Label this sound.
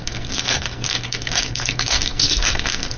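foil wrapper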